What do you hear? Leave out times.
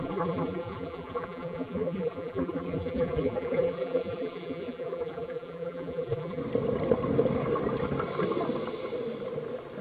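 Muffled underwater sound picked up through a camera housing at a scuba dive.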